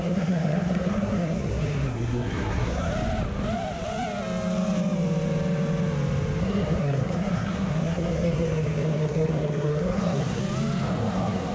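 FPV racing quadcopter's brushless motors and propellers whining as heard from its onboard camera, the pitch sliding up and down with the throttle through the flight. The whine dips about two and a half seconds in and climbs sharply near the end as the throttle is punched, over a rush of air past the quad.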